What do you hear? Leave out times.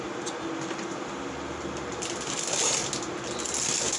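Steady mechanical hum with a held tone throughout.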